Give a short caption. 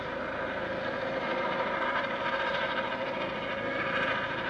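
Eurocopter EC135 police helicopter flying overhead: steady rotor and turbine noise with a constant whine.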